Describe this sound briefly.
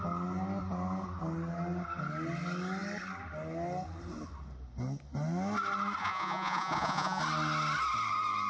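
1985 Mazda RX-7's 12A two-rotor rotary engine revving hard, its pitch climbing and falling again and again, while the tyres squeal through long slides in a burnout-style skid.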